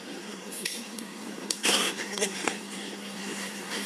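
Close-up handling noise: small clicks and rustling of a hand working a small object next to the microphone, over a steady low hum. About one and a half seconds in comes a short breathy hiss as smoke is blown out.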